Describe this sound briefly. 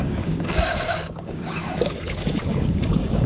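Spinning reel being cranked as a hooked fish is reeled in to the boat, with short mechanical clicks over a steady low wind rumble on the microphone.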